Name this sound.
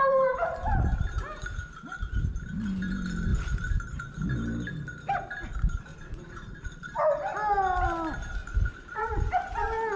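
hunting dogs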